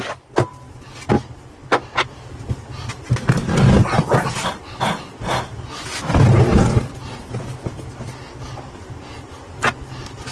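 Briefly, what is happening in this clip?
Scattered knocks and clinks of metal parts and hand tools being handled during transfer case reassembly, with two short rushes of hissing noise.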